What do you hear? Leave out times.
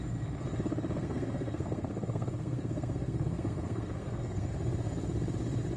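Mi-8-type twin-turbine helicopter landing close by: the main rotor beats fast and heavy under a thin, steady high turbine whine, loud and unbroken.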